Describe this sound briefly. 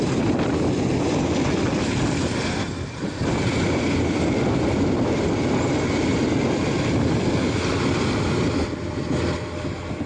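Kubota DC-93 combine harvester running while it cuts and threshes rice, a steady diesel engine noise with wind buffeting the microphone.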